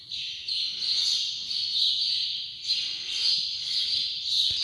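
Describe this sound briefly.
A flock of small birds chirping without pause, many high calls repeating quickly and overlapping.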